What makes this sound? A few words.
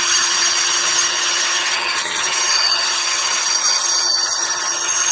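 rotary tool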